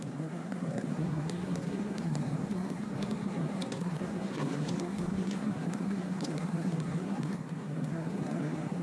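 Small wood campfire burning down, giving off faint scattered crackles and pops over a steady low background noise.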